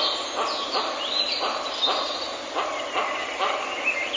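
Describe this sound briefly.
Forest birds singing and calling: high chirps and trills from several birds, with runs of quick repeated lower notes now and then, over a steady hiss.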